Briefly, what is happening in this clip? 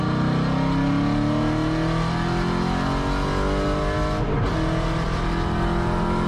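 The Camaro Z/28.R race car's 7.0-litre LS7 V8, heard from inside the cabin while lapping a track. The engine note climbs steadily through the revs and drops sharply at each gear change of its six-speed manual, several times over.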